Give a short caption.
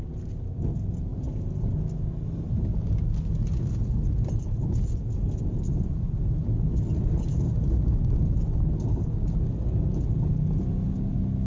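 Cabin noise of a 2014 Subaru XV Crosstrek driving on a rough dirt road: a steady low rumble of its flat-four engine and tyres, with repeated bursts of light rattling and clicking as the car is shaken over the ruts.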